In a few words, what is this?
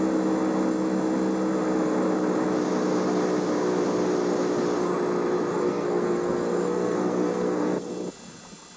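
boat motor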